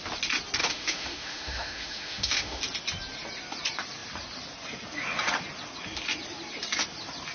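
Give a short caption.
Knife cutting a green vegetable held in the hand: irregular crisp clicks and snaps.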